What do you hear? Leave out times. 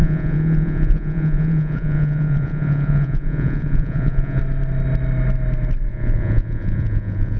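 Suzuki GSX-R600's inline-four engine running under way at moderate revs, heard from a camera mounted on the bike, its pitch rising and falling gently with the throttle, over a steady rush of wind.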